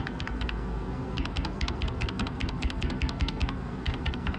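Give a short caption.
Fast typing on a Rakk Ilis mechanical keyboard fitted with Outemu Red linear switches lubed with Vaseline.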